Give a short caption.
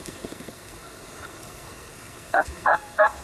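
Turkey yelping.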